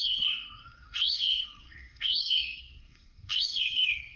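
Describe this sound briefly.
White-rumped shama (murai batu) singing loud, rapid phrases of quick descending whistled notes.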